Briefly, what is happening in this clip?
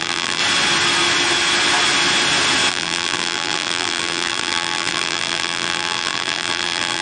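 Automatic polishing machine's abrasive wheel grinding the outer surface of a rotating stainless steel tank shell: a steady hiss of abrasive on steel with an even high whine from the running wheel.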